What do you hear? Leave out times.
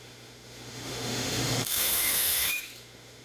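Table-mounted circular saw cutting aluminium boat-hull sheet.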